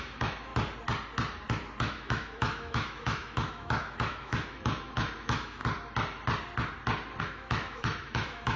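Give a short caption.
A basketball dribbled low and continuously on a concrete floor.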